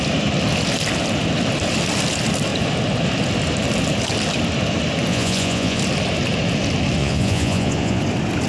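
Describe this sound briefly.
Steady rushing of water pouring from an open dam spillway gate across the reservoir, with a few light knocks.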